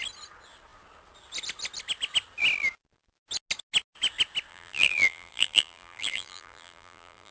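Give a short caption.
A looped recording of birds chirping.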